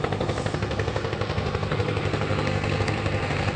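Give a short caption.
Heavy diesel trucks and a bus running and passing close by on a highway: a loud, steady, rapid engine clatter.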